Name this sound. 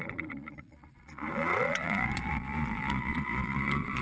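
drone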